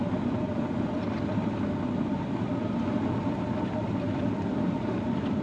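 Cat D6K2 LGP bulldozer running steadily: a continuous diesel drone with a faint steady whine over it.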